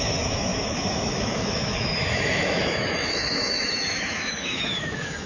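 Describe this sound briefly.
Dassault Rafale fighter jet landing.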